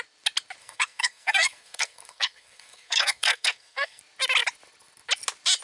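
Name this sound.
metal tube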